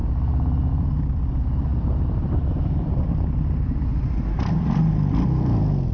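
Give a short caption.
Harley-Davidson V-twin engine running as the motorcycle is ridden along town streets.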